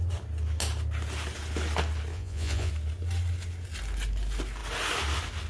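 Nylon fabric of a roll-up camp utensil case rustling as it is folded and strapped shut, with a couple of sharp clicks, the loudest about a second in. A steady low hum runs underneath.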